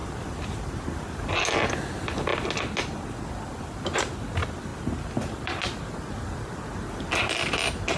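Small plastic Lego pieces clicking and clattering as they are handled and fitted together, in a faint scatter of short clicks with small clusters about one and a half seconds in and again around seven and a half seconds in.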